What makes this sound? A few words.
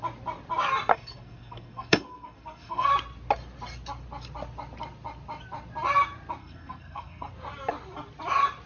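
cleaver chopping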